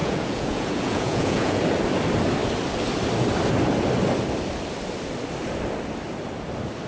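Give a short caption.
Ocean surf.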